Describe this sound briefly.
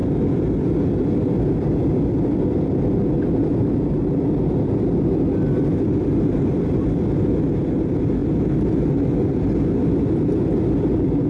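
Steady cabin noise inside an Airbus A320neo on its approach: an even, low roar of the engines and rushing air, heard from a window seat over the wing.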